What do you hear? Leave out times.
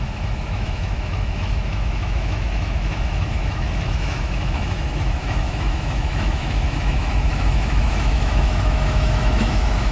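Diesel locomotive hauling a passenger train out of the station, its engine running in a steady low rumble as it draws near.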